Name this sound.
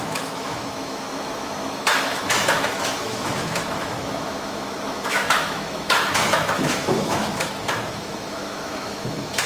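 riveting tool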